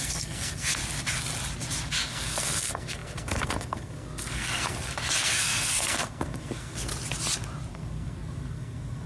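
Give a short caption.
Plastic shrink wrap and a cardboard record jacket being handled and opened by hand.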